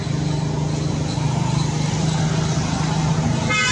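Motor vehicle engine noise running steadily, with a short horn toot near the end.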